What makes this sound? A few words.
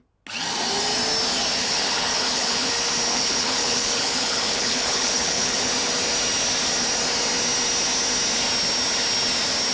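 magnetic drill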